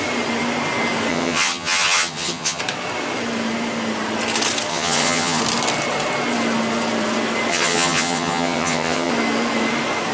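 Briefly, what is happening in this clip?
Shark upright vacuum running steadily on carpet, a constant motor hum and high whine.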